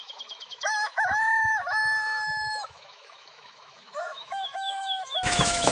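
A rooster crowing twice: a loud crow ending in a long held note about half a second in, and a fainter crow near the end, with faint high bird chirps between.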